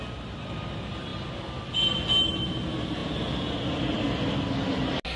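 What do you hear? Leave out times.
Steady outdoor rushing noise.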